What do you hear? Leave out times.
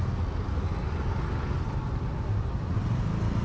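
Motor scooter riding slowly through light traffic: a steady low rumble of the engine and wind on the microphone, with the noise of passing vehicles.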